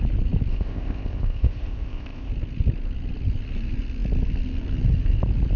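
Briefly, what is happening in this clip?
Mountain bike ridden over a dirt singletrack, heard from a chest-mounted camera: a steady rumble of wind on the microphone and tyres on dirt, with the bike rattling over bumps.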